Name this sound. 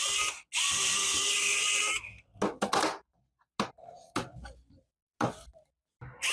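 power tool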